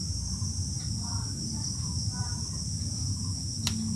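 Steady high-pitched background drone, with a single sharp click near the end.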